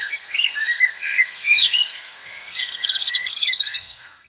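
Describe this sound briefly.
Birds chirping and trilling.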